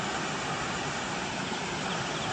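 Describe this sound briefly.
Steady rush of flowing river water, with insects chirping faintly and repeatedly above it.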